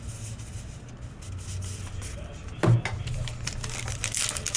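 Soft rustle of trading cards being handled, a single thump a little under three seconds in, then the crisp crinkling and tearing of a foil card-pack wrapper being ripped open near the end.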